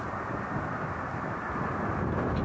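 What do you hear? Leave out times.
Twin-engine Boeing 737 jet airliner's engines running as it rolls along the runway: a steady broad rumble.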